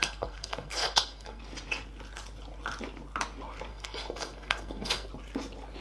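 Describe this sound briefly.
Close-miked eating of spicy chicken feet by hand: chewing and biting, with many short sharp clicks scattered irregularly throughout.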